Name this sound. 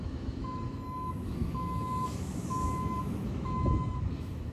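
garbage truck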